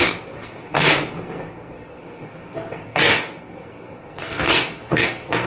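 A tarot deck being shuffled by hand, giving about six short, sharp card swishes and slaps at irregular intervals.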